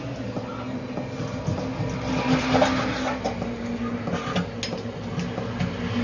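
Kitchen knife cutting raw meat on a wooden cutting board: scattered light taps and scrapes of the blade on the wood, over a faint steady hum.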